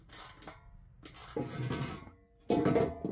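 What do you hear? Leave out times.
Metal clanks and clinks of an exhaust pipe and its flange bolts being handled and fitted.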